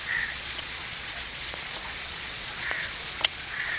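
A crow cawing three times, spread out, over a steady outdoor hiss, with a sharp click about three and a half seconds in and another near the end.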